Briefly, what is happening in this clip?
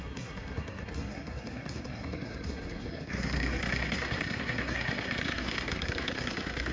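Jacobsen 22 greens mower's small engine running steadily as the reel mower is pushed across grass.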